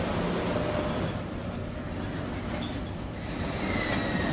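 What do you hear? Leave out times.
An EF81 electric locomotive creeping up to a rake of sleeper coaches to couple on, its machinery running steadily with a low hum.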